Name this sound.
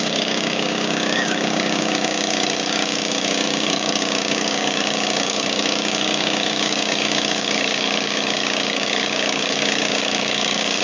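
garden tractor engine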